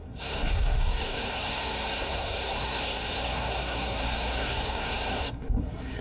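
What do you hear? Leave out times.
Iwata Eclipse HP-CS gravity-feed airbrush spraying transparent black paint through a tape mask.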